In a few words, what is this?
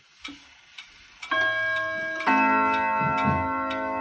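wall clock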